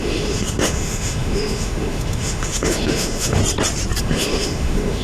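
Hands patting and pressing a moist chicken, mashed-potato and vegetable kabab mixture into a patty between the palms: faint soft rubbing with a few small sharp clicks.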